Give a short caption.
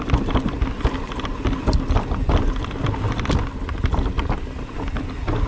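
Mountain bike riding down rocky singletrack: tyres rolling and knocking over rocks and roots with the bike rattling, many sharp knocks over a steady buzz.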